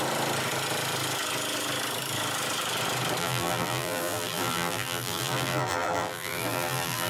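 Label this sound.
woodturning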